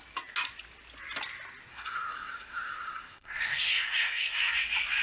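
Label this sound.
crow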